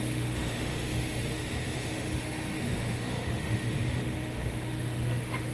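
Steady low mechanical drone with a constant hum that holds the same level throughout.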